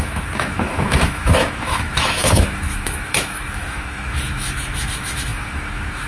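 Acrylic paint marker handled with a few light clicks and knocks, the loudest about two and a half seconds in, then its tip faintly rubbing across paper as a swatch is drawn.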